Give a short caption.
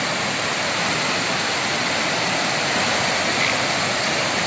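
Waterfall and swollen stream rushing steadily over rocks, a constant wash of running water.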